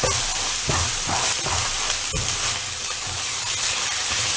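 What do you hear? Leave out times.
Onions frying and sizzling in hot oil as they brown, stirred in the pan with a utensil that clicks and scrapes against it now and then.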